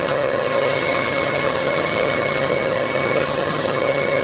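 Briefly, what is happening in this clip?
Carpet extraction machine's suction running steadily through the cleaning wand and hose, a constant whine over a low hum.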